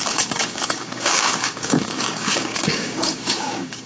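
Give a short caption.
Foil trading-card pack wrapper crinkling and tearing open.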